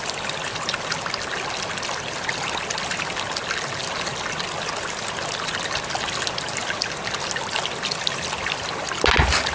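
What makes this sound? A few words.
ambient noise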